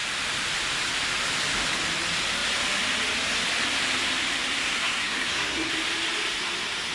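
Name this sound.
metro train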